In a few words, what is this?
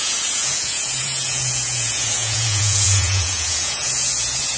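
steam cleaner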